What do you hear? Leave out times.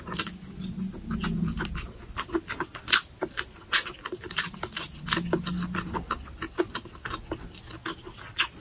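Close-miked chewing of food: a steady run of wet, irregular mouth clicks and crunches.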